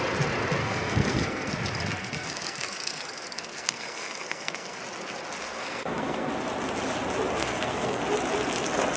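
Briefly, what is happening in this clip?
Outdoor noise of bicycles being ridden over paving, with wind on the microphone and a few light clicks.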